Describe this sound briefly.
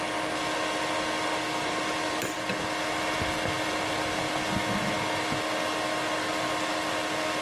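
Water boiling vigorously in a metal can heated by an induction heater's work coil, over a steady hum with fan-like noise.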